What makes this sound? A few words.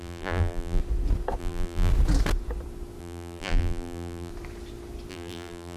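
knocks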